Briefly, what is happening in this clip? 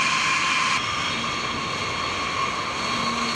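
B-52H bombers' TF33 turbofan jet engines running at takeoff power: a steady jet whine with two high tones over a rushing noise.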